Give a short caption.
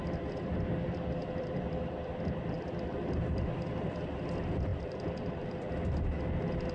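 Road noise inside a vehicle travelling at expressway speed: a steady rumble of tyres and running gear that swells and eases a little, with a faint steady hum over it.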